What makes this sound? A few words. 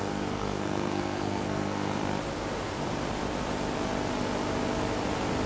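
hum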